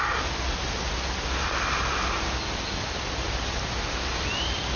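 A brief rustle at the start as a large common carp is shifted in the angler's hands, then a quiet outdoor background with a steady low rumble, a fainter rustle about two seconds in, and a few faint short chirps near the end.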